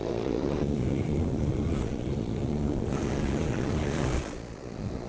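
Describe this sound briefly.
Ocean surf breaking and washing in the shallows around the feet, with wind buffeting the microphone.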